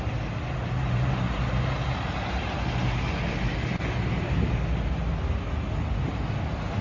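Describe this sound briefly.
Vintage city buses and road traffic passing, with a steady low engine rumble.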